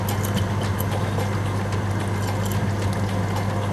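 Whole spices sizzling and crackling in hot melted ghee in a heavy pan: a soft, even frying hiss with scattered light ticks over a steady low hum.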